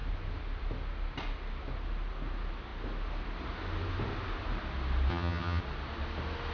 morgens im parkhaus - motorenresonanzen, schritte, lüftungsrohe
soundmap nrw:
social ambiences/ listen to the people - in & outdoor nearfield recordings
nové mesto platz, tiefgarage